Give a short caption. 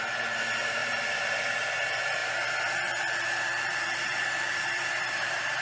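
Small handheld craft heat gun running steadily: a rush of hot air with a steady high whine. It is being used to blow wet resin into wave shapes.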